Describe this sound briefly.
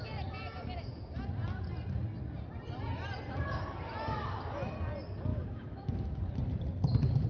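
Girls' basketball game in a gym: the ball bouncing on the hardwood as it is dribbled, sharp sneaker squeaks, and players and spectators calling out, all echoing in the hall.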